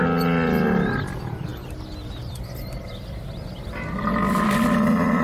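Camel calling: a long, low, drawn-out moan ends about half a second in, and a second such call begins about three and a half seconds in.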